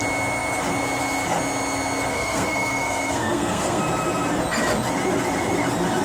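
Lulzbot TAZ 3 3D printer running a print: its stepper motors whine in steady tones that shift in pitch as the print head changes moves, with a couple of brief clicks.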